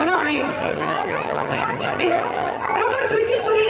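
Crowd of children's voices chattering and calling out all at once, many high voices overlapping into a steady babble.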